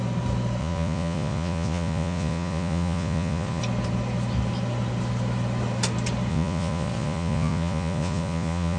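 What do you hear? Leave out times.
Steady low hum of a powerful electric fan running, with a few faint clicks.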